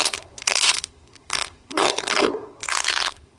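Plastic spoon digging and scraping into hard, gritty soil: about six crunching scrapes in quick succession.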